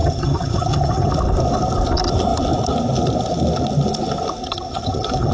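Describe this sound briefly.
Underwater ambience picked up by a diver's camera.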